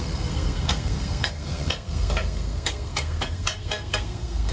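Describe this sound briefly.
Metal spatula clacking against a large iron griddle.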